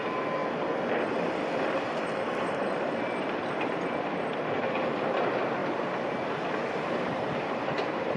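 Heavy construction machinery at work: the diesel engines of a hydraulic excavator and manoeuvring dump trucks run steadily, with a couple of sharp metallic clanks.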